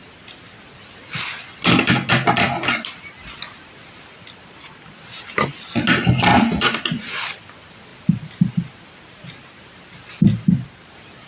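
Handling noise from yarn and a crocheted doll being worked by hand: two spells of quick rustling and clicking, then a few soft low knocks near the end.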